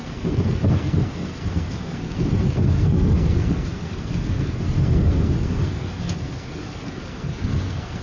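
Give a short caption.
Steady rain with rolling thunder.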